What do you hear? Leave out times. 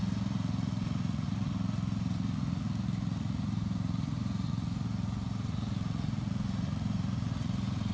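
Wheel Horse garden tractor's engine running steadily under load as it pulls a single-furrow plough through garden soil.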